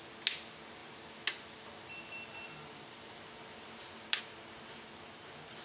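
Four sharp clicks of rocker switches on the load panel as the heater loads on a homemade pure-sine-wave inverter are switched, over the steady hum of the inverter and its cooling fan. A short faint high whistle sounds about midway.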